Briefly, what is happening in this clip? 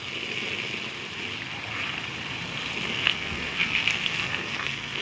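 Thin jet of water from a garden hose splashing onto mulched soil: a steady hiss.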